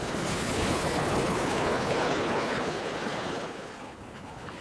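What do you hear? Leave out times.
Ocean surf breaking on rocks.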